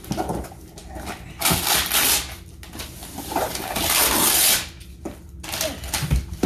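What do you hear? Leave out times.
Wrapping paper being ripped and crumpled off a gift box by a small child, in irregular bursts of tearing and rustling with short pauses between.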